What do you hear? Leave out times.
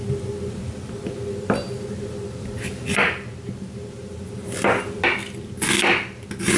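Chef's knife chopping zucchini and onion on a bamboo cutting board: irregular sharp knocks of the blade meeting the board.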